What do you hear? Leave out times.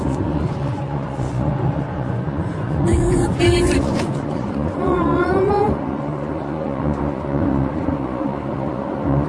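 Steady road and engine noise inside a moving car's cabin.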